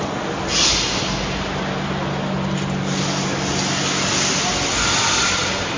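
Steady low machine hum in a truck repair shop, with a short burst of hissing air about half a second in and a longer hiss from about two and a half to five seconds in.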